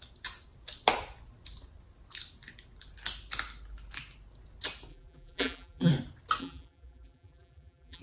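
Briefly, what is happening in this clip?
Close-miked eating sounds: chewing and lip smacks, with irregular sharp cracks and snaps from snow crab legs being pulled apart by hand.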